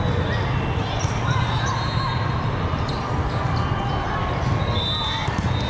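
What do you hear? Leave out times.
Indoor volleyball play in a large hall: the ball being hit, sneakers squeaking on the court, and a steady babble of many players' and spectators' voices.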